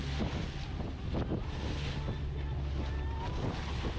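A motorboat running fast through choppy water: a steady low engine hum under the rush of spray and water along the hull, with wind buffeting the microphone.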